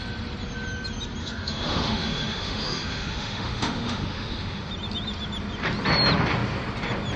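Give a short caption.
Outdoor ambience of songbirds chirping and trilling over a low, steady hum of machinery.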